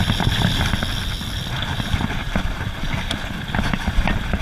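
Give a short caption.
Mountain bike ridden fast down a dirt forest trail, heard from a camera on the rider: a steady rumble of tyres and wind with frequent irregular knocks and rattles as the bike hits bumps.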